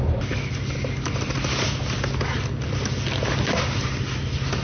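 Laptop keyboard typing: soft, scattered key clicks, with one sharper click a little under four seconds in, over a low steady hum.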